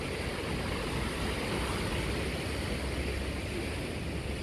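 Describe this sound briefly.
Surf breaking and washing against shoreline rocks, with wind rumbling on the microphone: a steady, even wash of noise.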